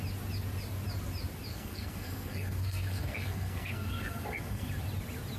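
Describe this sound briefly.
Small birds chirping.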